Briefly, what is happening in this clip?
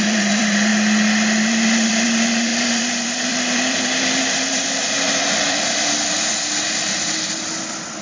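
Eurocopter AS 365 Dauphin helicopter starting up.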